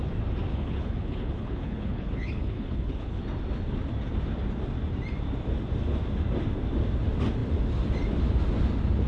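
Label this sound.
freight train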